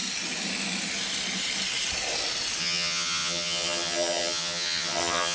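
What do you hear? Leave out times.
Compressed-air Schutz gun spraying underbody sealant, a loud steady hiss that stops briefly when the trigger is let go.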